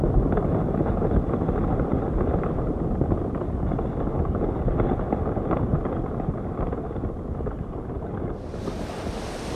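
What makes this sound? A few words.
rumble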